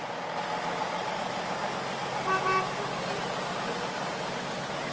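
Engines of light-decorated semi trucks running as they drive slowly past, a steady rumble, with a short horn toot about two and a half seconds in.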